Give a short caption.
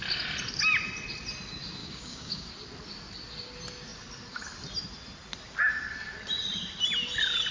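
Wild songbirds chirping and singing in many short, overlapping phrases, over the faint steady rush of a mountain river.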